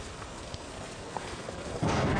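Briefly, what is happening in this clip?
Heavy, steady rain.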